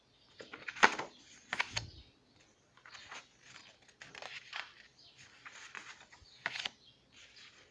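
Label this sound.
paper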